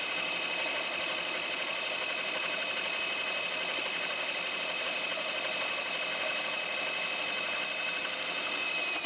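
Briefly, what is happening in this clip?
Milwaukee Ice Hardened and Lenox hole saws cutting through metal plate in drill presses: a steady high-pitched squeal over machine noise.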